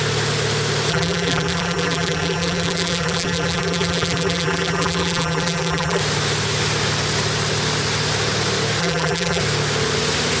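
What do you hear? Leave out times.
A tow boat's engine runs at a steady drone over the rush of water and wind.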